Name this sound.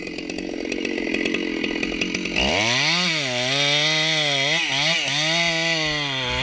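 chainsaw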